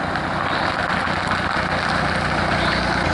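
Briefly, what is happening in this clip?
Peugeot 206 hatchback engine running as the car drives up a gravel lane.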